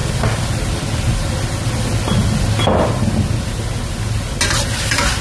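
Squid and celery sizzling in a stainless steel wok, with a sharp knock of the metal spatula on the wok about three seconds in and a few quick spatula scrapes near the end.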